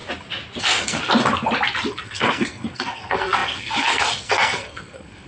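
Water splashing and sloshing in irregular bursts, mostly between about a half and four and a half seconds in, as a freshly cut glass bottle is rinsed.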